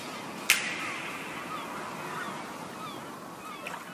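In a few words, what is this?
birds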